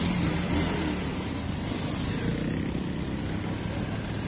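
Motorcycle engine running steadily under way, with wind and road noise on the microphone.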